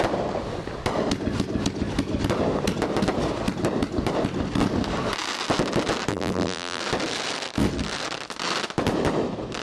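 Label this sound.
fireworks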